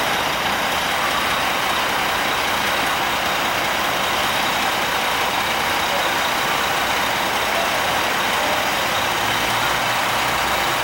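Mack RD690S tank truck's E7 diesel engine idling steadily.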